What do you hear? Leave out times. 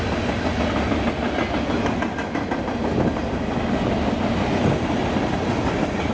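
Freight cars of a manifest train rolling past close by: a steady clatter and rumble of steel wheels on the rails and the cars' running gear.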